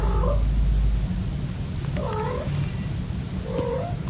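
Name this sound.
kitten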